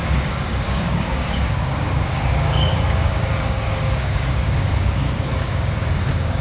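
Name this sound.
engine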